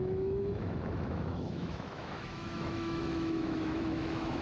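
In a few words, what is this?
motorcycle engine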